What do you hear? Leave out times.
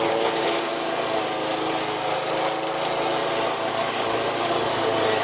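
Walk-behind petrol rotary lawn mower with a Briggs & Stratton engine, running steadily while mowing grass. Its engine note dips and recovers slightly as it works through the grass.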